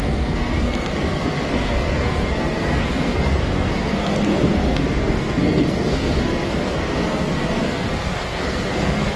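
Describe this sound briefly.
Steady low rumble of city street traffic mixed with wind buffeting the microphone.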